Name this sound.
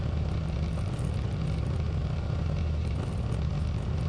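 tractor engine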